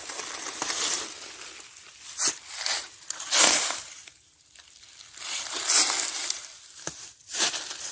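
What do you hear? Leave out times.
Dry fallen leaves crackling and rustling as wild greens are pulled up by the roots from the leaf litter, in a series of short, irregular bursts.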